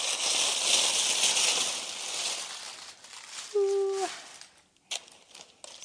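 Tissue paper crinkling and rustling as it is pulled back from a packed bag for about three seconds. It is followed by a short steady hummed note about three and a half seconds in and a sharp click near the end.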